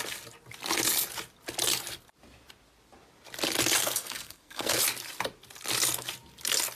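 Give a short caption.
Hands pressing and squeezing clear slime.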